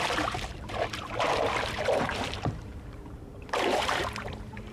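A hooked pike thrashing and splashing at the water's surface beside the boat, in three bursts of splashing, the middle one the longest.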